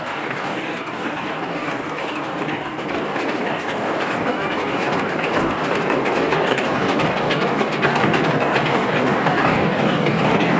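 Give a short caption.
Narrow-gauge steam train running by, a dense clatter of wheels and rail noise with many fine clicks, growing steadily louder as it approaches.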